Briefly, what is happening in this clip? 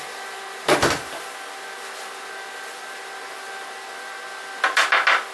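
Steady hum with metal tools being handled over it.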